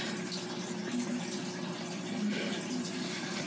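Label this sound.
room noise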